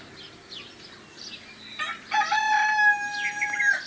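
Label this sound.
rooster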